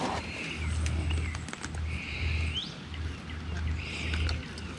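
A high buzzing wild-animal call swelling and fading two or three times, one swell ending in a quick upward sweep, over a steady low rumble. Small clicks run through it from handling a caught bass and tackle, with a sharp click at the very end.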